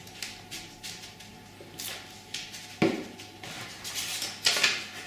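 Paper rustling and crinkling as the corners of a paper pinwheel are handled, curled in and pressed onto glue at its centre, with a glue stick worked against the paper. A sharp tap about three seconds in.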